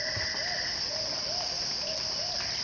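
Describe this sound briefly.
Forest insects droning steadily at a high pitch, with birds calling over them.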